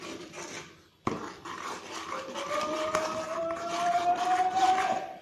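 Steel spoon stirring and scraping a thick sambar-powder and tamarind paste around a steel kadai, starting with a sharp clink. Over the scraping, a whistle-like tone rises slowly in pitch through the second half and stops just before the end.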